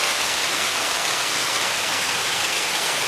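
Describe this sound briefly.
Bushkill Creek's flowing water: a steady, unbroken rush.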